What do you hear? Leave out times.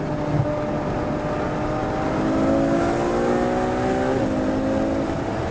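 Ferrari F12berlinetta's V12 with an aftermarket Capristo exhaust, heard from inside the cabin, pulling hard through the gears.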